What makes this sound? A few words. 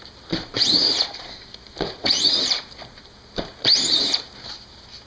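squeegee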